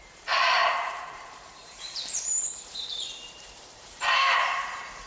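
Muntjac deer barking, a hell of a racket: two loud, sharp barks about four seconds apart. A small bird chirps between them.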